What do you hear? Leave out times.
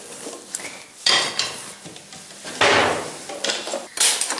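Cookware clanking as a nonstick kadai is set on a gas stove: four separate knocks.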